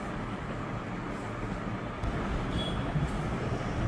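A pause in speech, filled with a steady low hum and hiss of background noise picked up by a video-call microphone.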